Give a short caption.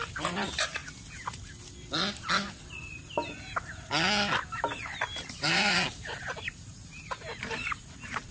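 A flock of chickens clucking in short, scattered calls as they feed, with a few louder calls standing out.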